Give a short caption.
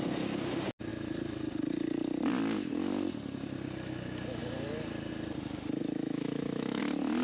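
A KTM enduro motorcycle's engine runs under throttle off-road.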